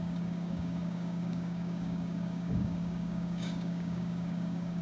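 Steady low background hum, with a faint click about two and a half seconds in and a small tick about a second later.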